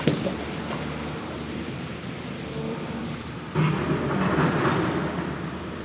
At a stone quarry. The sound of walking closer through steep grass and then the sound of a excavator moving stones in the valley like pot hole.
international sound scapes - topographic field recordings and social ambiences